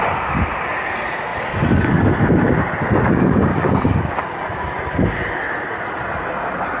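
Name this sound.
excavator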